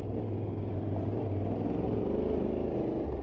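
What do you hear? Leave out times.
Yamaha Ténéré 700's parallel-twin engine running under way on a muddy trail, its revs rising and falling repeatedly with the throttle.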